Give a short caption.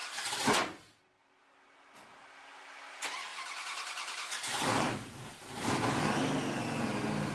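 Blower-supercharged V8 in a Dodge Charger. A first burst of sound cuts off sharply.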